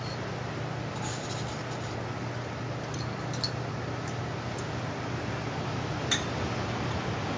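Light clinks and rubs of laboratory glassware as a round-bottom flask is tipped with its neck in a glass beaker, with one sharp glass tap about six seconds in. A steady low hum runs underneath.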